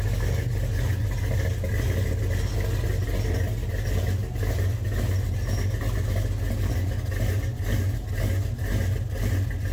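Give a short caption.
1970 Chevrolet Chevelle's engine idling steadily after a cold start, with a loud, even low rumble.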